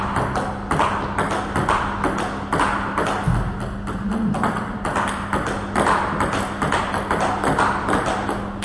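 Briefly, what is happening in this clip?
Table tennis rally.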